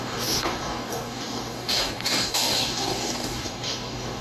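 A person slurping soup broth from a bowl held to the mouth, a few short noisy slurps about two seconds in, after a light knock of dishware near the start.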